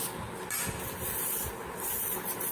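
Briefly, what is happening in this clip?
A steel spoon scraping and knocking against a steel bowl and pan as powdered sugar is tipped into melted butter and stirred in, with a few sharp clinks of metal on metal.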